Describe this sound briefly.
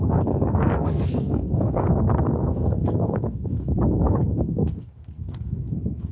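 Wind buffeting the phone's microphone.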